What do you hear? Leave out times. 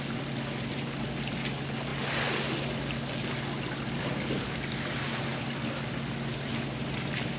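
Rug being wet-washed.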